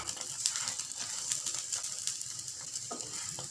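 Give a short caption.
Stuffed keema flatbread sizzling in a little oil in a nonstick frying pan, with a steady hiss, while a spatula presses on it and knocks against the pan in frequent short taps.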